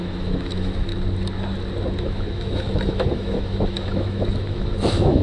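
Wind buffeting the camera microphone over the rumble of a cyclocross bike's knobby tyres rolling on a dirt and grass track, with scattered small clicks and rattles from the bike. A louder bump comes about five seconds in.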